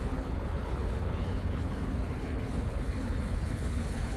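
Outdoor city ambience: a steady low rumble of distant road traffic with a faint hiss above it.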